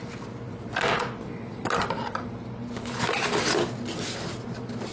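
Cardboard phone packaging being handled: the cardboard tray is set back into its box with two sharp taps about a second apart, then about a second of scraping and sliding as the cardboard pieces are pushed together.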